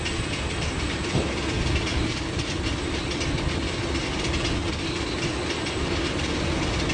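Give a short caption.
Steady jet whine and rushing noise from a Boeing 747-400 as a tug pushes it back, with a constant high whine and a low hum over the roar.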